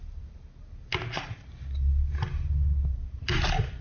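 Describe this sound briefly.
Polymer clay being trimmed with a flat clay blade on a ceramic tile: a few light clicks and taps of the blade.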